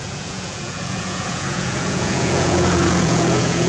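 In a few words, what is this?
engine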